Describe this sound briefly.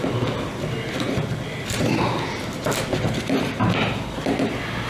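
A small screwdriver prodding and scraping around a servo seated in its wing-tip pocket.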